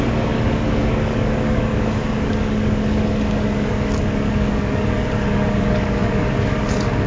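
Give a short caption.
Boat engine running steadily out on the water, a low drone whose pitch wavers slightly. A few faint, short, high chirps sound now and then.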